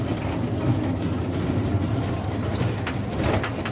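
Steady low engine rumble with rattling, heard from inside an open-sided motor vehicle on the move.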